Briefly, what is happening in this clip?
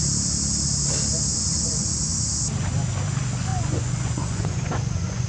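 A steady, high-pitched chorus of insects chirring over a low background rumble.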